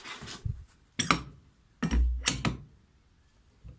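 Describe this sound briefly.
Steel lawn mower blade being handled and set onto a cone blade balancer: several separate metal clanks, rattles and knocks.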